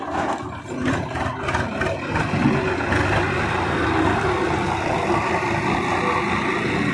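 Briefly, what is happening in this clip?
Swaraj farm tractor engine running as the tractor pulls its trailer past at close range.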